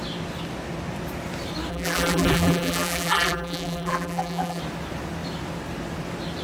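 A person jumping into a swimming pool: one big splash about two seconds in, followed a second later by a woman's short laughing shriek. Small birds chirp faintly throughout.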